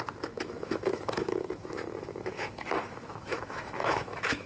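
Hands working open a small cardboard mailing box: scattered scratching, crinkling and clicking of cardboard and packing tape, with a few louder snaps.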